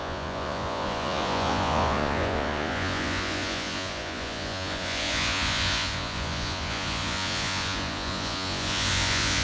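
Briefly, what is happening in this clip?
LMS Princess Royal class steam locomotive 6201 Princess Elizabeth working slowly.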